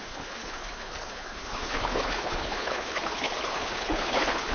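Fast-flowing river water rushing over rocks, growing louder about one and a half seconds in, with small splashes.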